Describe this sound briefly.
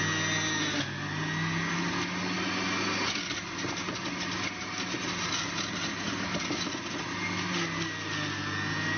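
Electric centrifugal juicer motor running.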